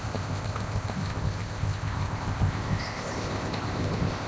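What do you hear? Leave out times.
Shallow surf washing and splashing around wading legs and a sand scoop, over a steady wind rumble on the microphone.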